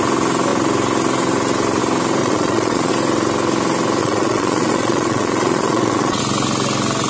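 An engine running steadily at constant speed, with a slight change in tone about two-thirds of the way through.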